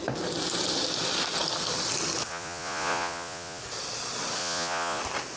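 Breaded spinach-and-potato patties (spinacine) shallow-frying in a pan of oil, the oil sizzling steadily with a light crackle. The sound cuts off suddenly near the end.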